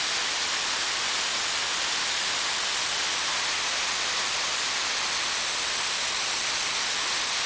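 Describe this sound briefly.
EA-6B Prowler's two J52 turbojet engines running on a carrier catapult: a loud, continuous jet rush with whining turbine tones that glide in pitch.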